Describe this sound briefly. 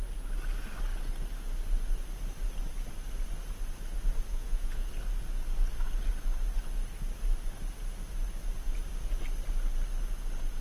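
Single-bladed paddle stroking the water beside a small canoe, with soft splashes now and then, under steady low wind noise on the microphone.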